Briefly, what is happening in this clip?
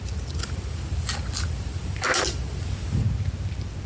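Glitter slime and its plastic cup handled close to the microphone.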